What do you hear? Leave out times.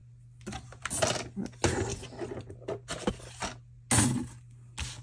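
Sheets of card and a plastic paper trimmer being handled and slid about on a cutting mat.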